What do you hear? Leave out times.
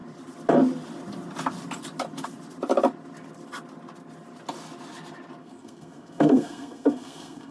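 Household items being picked up, moved and set down on a wooden shelf unit: scattered knocks, taps and clatters, a few of them louder thumps, over a faint steady hum.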